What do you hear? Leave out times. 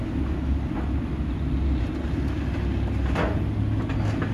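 Excavator's diesel engine running steadily under load while its grapple crushes the sheet-metal body of a school bus, with scattered cracks, crunches and clanks of metal.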